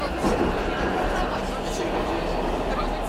waiting for my train and traveling one stop. (sony d50)
Warszawa, Poland, November 2015